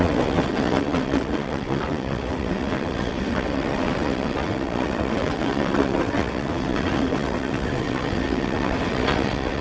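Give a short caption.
A long string of Difco side-dump ballast cars rolling past close by: a steady rumble with the clickety-clack of wheels over rail joints.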